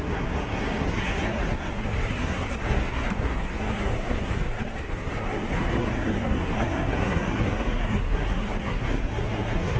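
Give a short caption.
Torrential typhoon rain pouring steadily, with a low rumble of wind underneath.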